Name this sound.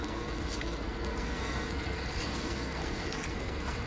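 engine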